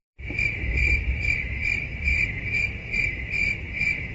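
Cricket chirping: a steady high trill pulsing about two and a half times a second, starting abruptly just after a brief silence.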